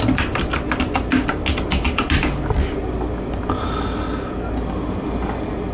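Typing on a computer keyboard: a quick run of about twenty keystrokes for roughly two and a half seconds, then it stops.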